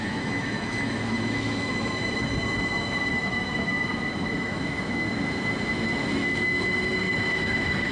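Class 377 Electrostar electric multiple unit moving along the platform: a steady high whine with fainter whines above it, a fainter whine slowly rising in pitch, and a low running rumble, loudest a little after halfway.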